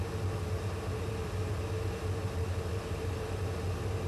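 Steady flight-deck noise of a McDonnell Douglas MD-11 in cruise: an even rush of air with a low hum and a faint, steady mid-pitched tone.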